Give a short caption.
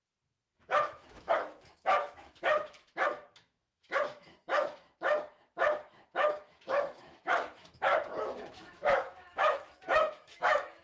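Small white fluffy dog barking at the front door at the mail carrier: territorial alarm barking. Sharp barks come in rapid volleys of three to eight.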